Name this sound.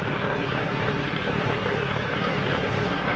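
tractor engine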